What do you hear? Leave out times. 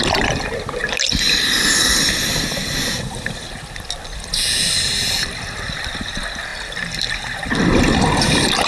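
Scuba diver breathing through a regulator underwater.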